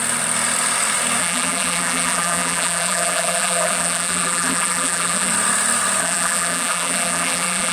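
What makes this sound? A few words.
machine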